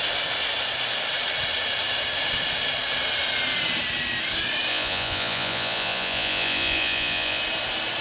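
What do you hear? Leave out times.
Corded electric drill running continuously at speed, its bit boring through the plastic top of a 55-gallon barrel.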